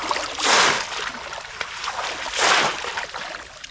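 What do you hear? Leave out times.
Repeated splashing in shallow, muddy paddy water as a bamboo cone fish trap (a polo) is plunged down and a person wades and lunges through the water.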